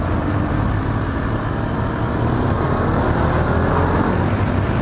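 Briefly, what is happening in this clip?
ATV engine running under way on a dirt road, its pitch rising and falling several times as the throttle is worked.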